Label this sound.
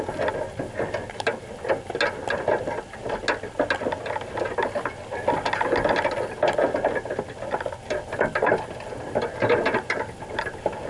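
crab pot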